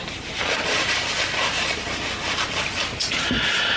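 Soft rubbing of a paper napkin across the mouth and face, with the small wet clicks and smacks of a person chewing food.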